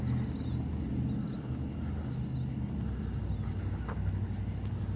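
Diesel truck engine idling with a steady low hum.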